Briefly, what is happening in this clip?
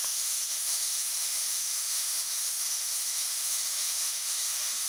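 Ground onion paste (onion with ginger, garlic and green chilli) sizzling in hot oil in a steel kadhai while it is stirred with a steel spatula.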